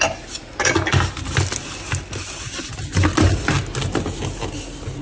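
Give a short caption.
Walnuts being tipped by hand from a plastic bag into the plastic bowl of an electric mini chopper, with bag rustling and light clatters.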